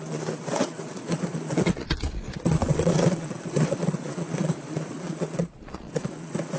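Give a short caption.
Pine boards and a glue bottle being handled on a wooden workbench: irregular knocks, taps and scrapes over a steady low buzzing hum.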